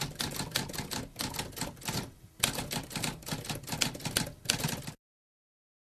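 Typewriter being typed on, rapid keystrokes clacking with a brief pause a little before halfway, stopping abruptly about four and a half seconds in.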